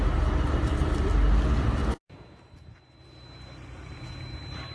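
Loud outdoor rumble, heavy in the low end, that cuts off abruptly about two seconds in. It gives way to quieter outdoor ambience with a faint steady high tone.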